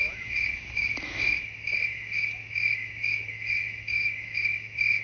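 Crickets chirping in an even rhythm, about three high-pitched chirps a second, over a faint low hum.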